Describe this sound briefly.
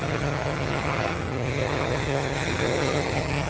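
Super late model dirt-track race cars' V8 engines at racing speed, rising and falling in pitch through the corners and straights.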